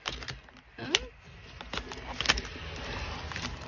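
Paper envelopes and cards being handled on a table: soft rustling with a few sharp clicks and taps.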